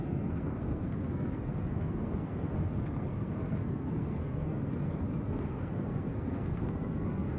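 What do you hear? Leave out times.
River ice drift: a steady low rush of water carrying ice floes, with faint scattered crackles and clinks of ice grinding against ice.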